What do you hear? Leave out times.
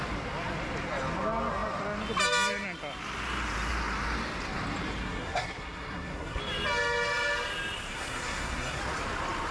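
Busy bus-stand street ambience: crowd chatter and the low running of vehicle engines, broken by about four short vehicle-horn toots spread through the stretch.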